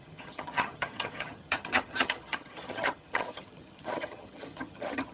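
Irregular small metallic clicks and taps of a collet, collet nut and twist drill being handled and fitted into a machine spindle, with a quick cluster of sharper clicks about two seconds in.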